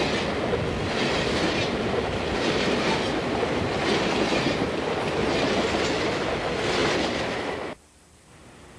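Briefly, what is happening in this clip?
Two EMD F40PH diesel locomotives rumble in on an Amtrak passenger train.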